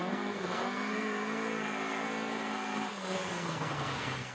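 Rally car engine at high revs as the car comes up the stage, holding a steady note, then the revs drop about three seconds in. The sound cuts off suddenly near the end.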